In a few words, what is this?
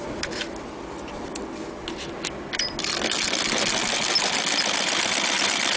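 sewing machine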